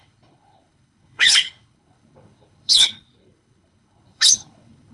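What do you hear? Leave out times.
Javan myna calling.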